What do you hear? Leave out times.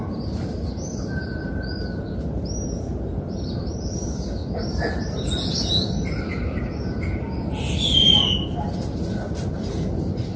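Small birds chirping in quick repeated notes.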